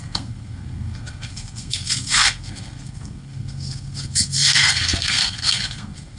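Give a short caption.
Kitchen knife peeling the dry skin from an onion: irregular short rasps and crackles as the blade scrapes and tears the papery layers.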